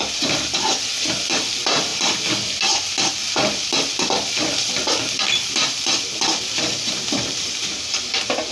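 Chopped onions and garlic sizzling in hot oil in a metal kadai, stirred with a perforated steel slotted spoon that scrapes and clinks against the pan about three times a second. The strokes thin out near the end while the steady sizzle goes on.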